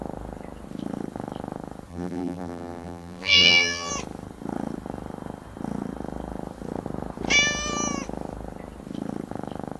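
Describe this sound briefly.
Kittens meowing: about six short, high-pitched meows spread out.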